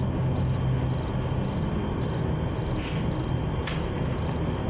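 A cricket chirping steadily in a quick even rhythm, about three high chirps a second, over a low steady hum, with a brief hiss about three seconds in.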